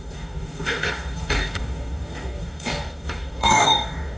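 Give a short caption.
Scattered light clinks and scrapes of fingers and dishes while rice is eaten by hand from plates, about five in all.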